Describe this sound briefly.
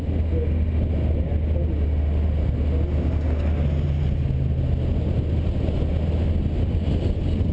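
Car engine running at low, steady revs while the car rolls slowly at low speed, with a deep drone.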